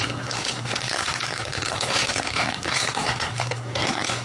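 Parchment paper crinkling and crackling irregularly as a wooden spoon presses and spreads soft zucchini-and-cheese dough across it.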